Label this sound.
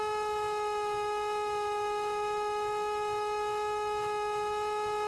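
aircraft engine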